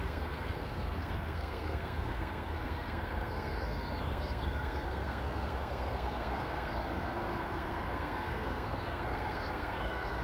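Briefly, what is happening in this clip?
Airbus A321neo jet engines running at taxi power as the airliner rolls along the taxiway, a steady, even rushing noise with a low rumble underneath.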